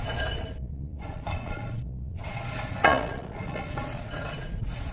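Crisp fried bread cubes tipped off a paper towel into a glass bowl, tumbling and tapping against the glass, with one louder clatter about three seconds in.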